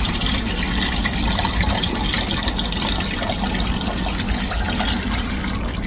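Water poured in a steady stream from a jug into a large pot, splashing over chicken pieces and vegetables as the pot fills.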